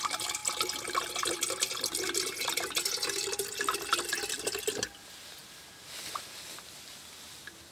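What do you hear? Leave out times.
Liquid poured from a large stainless-steel jug into a smaller insulated bottle, in two long pours with a short pause between. The tone of the filling bottle rises slightly as it fills.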